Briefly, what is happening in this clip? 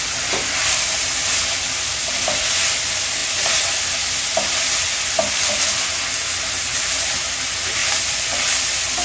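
Bitter melon and ground beef sizzling in a hot frying pan.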